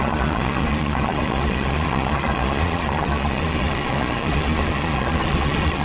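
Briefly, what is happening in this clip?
Florida East Coast Railway freight train's autorack and tank cars rolling past: a steady heavy rumble of steel wheels on rail, with repeated clickety-clack as the wheels cross rail joints.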